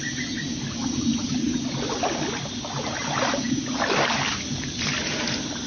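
Rubber boots wading through a shallow stream, each stride splashing water, with the loudest splashes about three and a half seconds in.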